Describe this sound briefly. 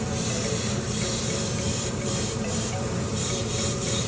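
Gravity-feed airbrush spraying white surfacer primer and gloss black paint onto small plastic model parts: a hiss of air and atomised paint that comes and goes in short pulses as the trigger is worked, over a steady low hum.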